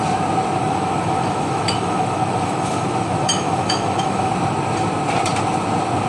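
Steady machine drone with a held hum, and a few short, ringing clinks of kitchenware about one and a half, three and three and a half seconds in.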